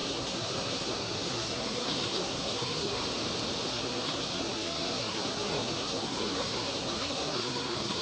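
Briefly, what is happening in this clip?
A large waterfall.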